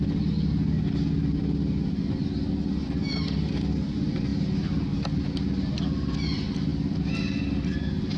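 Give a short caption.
Steady low motor drone.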